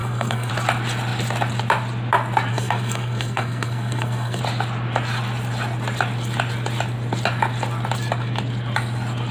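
Spoon stirring melted ice cream and crushed Oreos in a stainless steel bowl, clinking irregularly against the metal, over a steady low hum.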